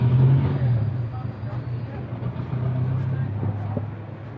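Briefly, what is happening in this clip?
Street traffic: motor vehicle engines running.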